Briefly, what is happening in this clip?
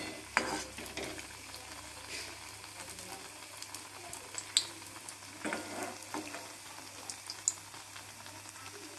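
Malpua fritters deep-frying in hot oil in a kadai, a steady sizzle, with a slotted metal spatula clinking and scraping against the pan now and then.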